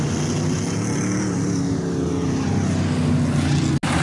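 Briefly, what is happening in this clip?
A pack of dirt-track SportMod race cars running, their V8 engines rising and falling in pitch as the cars pass one after another. The engines are loud throughout.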